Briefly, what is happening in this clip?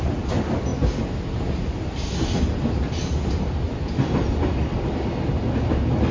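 Cabin noise of a moving KRL Commuterline electric commuter train: a steady rumble of wheels on rail.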